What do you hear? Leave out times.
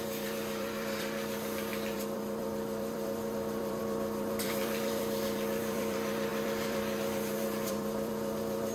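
Kitchen knife being ground on a motor-driven rotating whetstone.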